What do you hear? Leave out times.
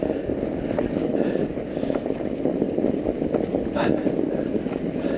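Mountain bike riding through fresh snow on a trail: a steady rolling noise from the tyres in the snow and the bike over rough ground.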